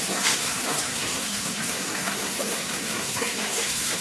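Bengal cat urinating into the water of a toilet bowl: a steady trickle of liquid pouring into water.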